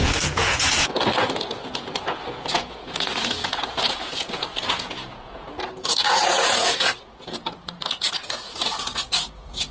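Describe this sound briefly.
Packaging being handled during an unboxing: cardboard box flaps and contents scraping and knocking.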